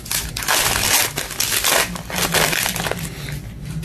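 Foil wrapper of a 2020 Topps Heritage Minor League baseball card pack crinkling and tearing as it is opened by hand, in a quick run of sharp rustles that die down after about three seconds.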